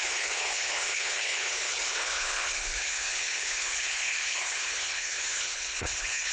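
A fine shower of water spraying onto garden shrubs and leaves, a steady hiss.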